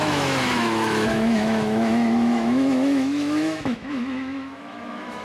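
Rally car engine at high revs, its pitch falling as it slows for about two seconds, holding, then climbing again under acceleration. A sharp crack comes about three and a half seconds in, and the engine then sounds quieter as the car moves away.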